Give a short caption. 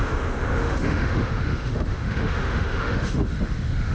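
Wind rushing over the camera microphone at riding speed, over the rumble of a Santa Cruz V10 downhill mountain bike's tyres on hard-packed dirt and the rattle of the bike over bumps, with a few sharp clacks along the way.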